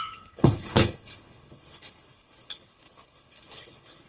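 Scissors snipping through the wire stems of artificial flowers. A sharp metallic clink with a short ring comes first, then two more snips within the first second, then only faint clicks as the stems are handled.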